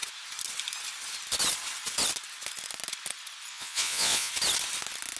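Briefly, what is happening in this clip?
Irregular light knocks and clicks of wooden CNC frame parts, a cordless drill and aluminium rails being handled and set against one another on a workbench.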